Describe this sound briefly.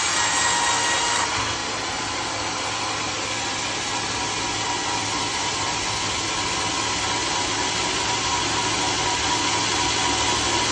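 Homemade band sawmill running, its new band blade cutting lengthwise through a teak log.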